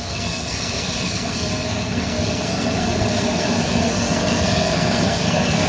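Freight train hauled by an electric locomotive passing at a distance: a steady rumble of the locomotive and wagons on the rails, growing louder as it approaches.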